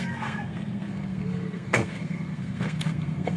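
A steady low engine hum runs underneath. Over it come a few handling clicks and ticks, with one sharp click about halfway through.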